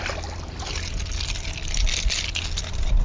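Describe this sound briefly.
A hooked Moses perch splashing at the water's surface as it is reeled in.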